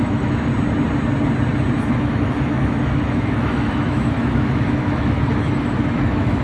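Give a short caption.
Steady low hum of a stationary Pendolino electric train standing at the platform, its onboard equipment running.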